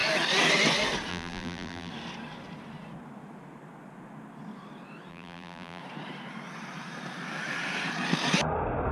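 Arrma Talion RC car on a 6S battery driving hard, its brushless electric motor and tyres on wet ground loudest as it passes close about half a second in, then fading and building again near the end.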